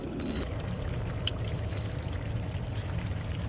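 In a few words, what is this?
fishing reel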